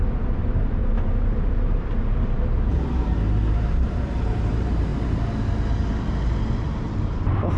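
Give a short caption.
Road traffic on a city street: motor vehicles running and passing.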